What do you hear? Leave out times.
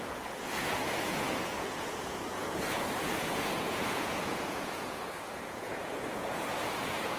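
Ocean surf breaking and washing up the beach.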